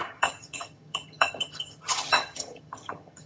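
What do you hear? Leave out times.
Forks and spoons clinking and scraping against china plates and bowls in short, irregular clicks, mixed with the sounds of eating, over a faint steady hum.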